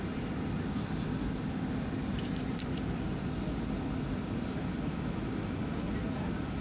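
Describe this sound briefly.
Cabin noise of a Boeing 737-400 on approach: the steady drone of its CFM56 turbofan engines and rushing air, with a steady low hum.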